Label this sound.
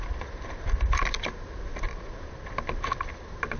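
bird feeding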